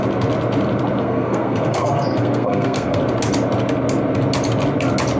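Typing on a computer keyboard: rapid, irregular key clicks, faint and thin as heard over a video call.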